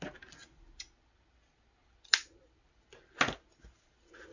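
Crocheted wool scarf handled while a yarn end is worked through it with a tapestry needle: soft rustling of the yarn and fabric, with a few sharp clicks, the loudest about two seconds in.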